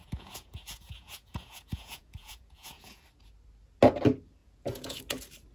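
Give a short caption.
Stickers being peeled from a paper sticker sheet and the sheet handled, in a run of irregular crackling rustles and small sharp clicks.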